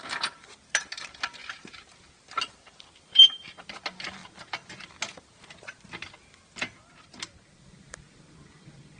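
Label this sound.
floor jack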